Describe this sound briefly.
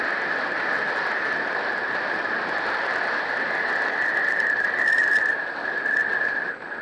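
Mountain bike rolling fast down a loose gravel track: continuous tyre noise on the gravel.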